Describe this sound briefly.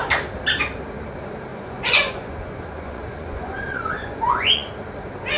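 Alexandrine parakeet calling: a run of short, sharp calls.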